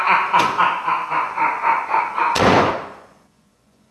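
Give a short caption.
A man's loud, drawn-out villain's laugh in quick repeated 'ha-ha' pulses that slowly fades.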